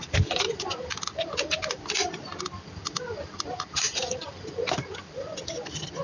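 Hard plastic parts clicking and knocking as a small fan motor with a plastic propeller is handled and fitted into a black plastic blower housing: many small clicks with four louder clacks.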